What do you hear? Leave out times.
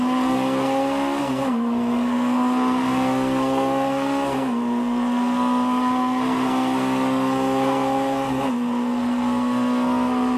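VW Scirocco Mk2 16v race car's four-cylinder engine heard from inside the cabin, held at high revs on a racing lap.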